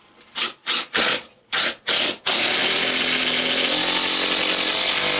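Cordless drill driving a screw down through a shower platform board into a floor joist: a few short trigger bursts to start the screw, then a steady run of about three seconds driving it home.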